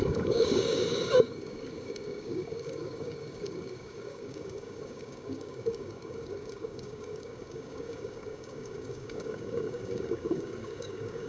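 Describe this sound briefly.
Scuba breathing underwater through a regulator.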